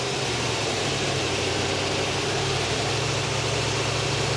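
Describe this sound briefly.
Chevy Tahoe at highway speed, heard from inside the cabin: a steady engine drone under road and wind noise. No rear-end whine can be heard, the sign that the new differential pinion and carrier bearings have cured it.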